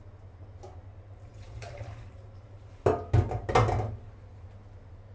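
Noodle strainer knocked and shaken against a stainless steel sink about three seconds in, a quick run of sharp clatters as water is shaken off blanched instant noodles, over a steady low hum.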